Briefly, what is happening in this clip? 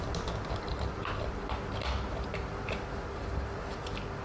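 Irregular light clicks and taps of small plastic and metal parts being handled as the wheel is taken off a 1/14 WLToys 144001 RC car.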